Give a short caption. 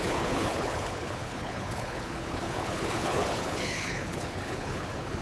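Wind buffeting the microphone and water washing, swelling a few times in gusts, over a steady low hum from the passing cruise ship.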